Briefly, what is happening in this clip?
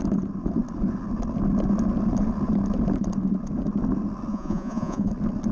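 Mountain bike ridden fast down a dirt forest trail: a steady rush of wind and tyre noise, broken all through by frequent clicks and rattles as the bike clatters over bumps.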